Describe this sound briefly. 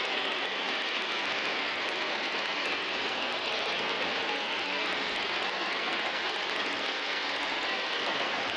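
Cabin noise of a Zenith STOL CH 750 light aircraft in level cruise: the engine, propeller and airflow make a steady, even rush with a faint low hum underneath.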